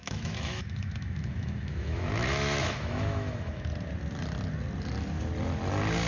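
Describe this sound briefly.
Mud bog racing truck's engine revving in repeated rising-and-falling blips.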